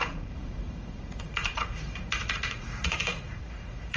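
Typing on a computer keyboard: a few short runs of quiet keystrokes with pauses between them.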